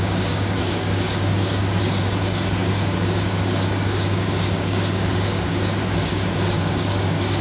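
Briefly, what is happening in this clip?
Heidelberg Speedmaster SM 74 four-colour sheetfed offset press running at production speed.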